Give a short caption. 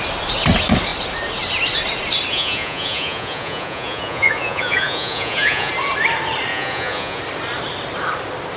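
Outdoor ambience: a steady background hiss with short, scattered bird chirps.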